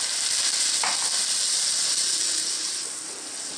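Coconut milk and tomato purée sizzling in a hot kadai over ghee-fried rice and spices as a wooden spatula stirs them together. The sizzle is steady at first, then dies down over the last second as the liquid cools the pan.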